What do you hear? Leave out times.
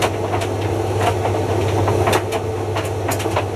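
Hotpoint Futura HF8B593 front-loading washing machine's drum tumbling wet laundry in water, with a steady motor hum under the swish of water and cloth and frequent light clicks. These are the heating tumbles of the Cotton 90 programme, as the wash water slowly heats toward 90 °C.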